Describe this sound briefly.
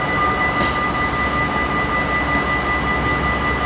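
Dutch level-crossing warning bells ringing steadily while the half-barriers come down, a continuous ringing with two strong high tones.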